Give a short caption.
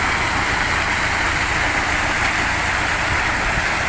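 Row of ornamental fountain jets spraying up and splashing back into the pool: a continuous, even rush of falling water, with a steady low hum underneath.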